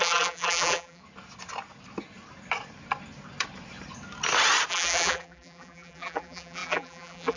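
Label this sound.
cordless drill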